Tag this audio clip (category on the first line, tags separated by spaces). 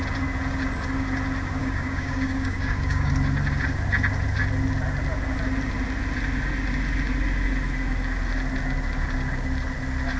Soundscapes > Nature
nature alice-holt-forest natural-soundscape sound-installation data-to-sound soundscape raspberry-pi